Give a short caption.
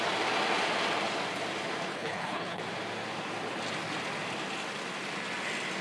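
Automatic car wash heard from inside the car: water spray and blue wash brushes working over the windows and body, a continuous rushing noise with a low machine hum that comes and goes.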